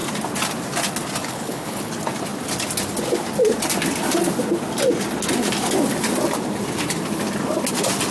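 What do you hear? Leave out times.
Pakistani high flyer pigeons cooing, with many short overlapping calls throughout.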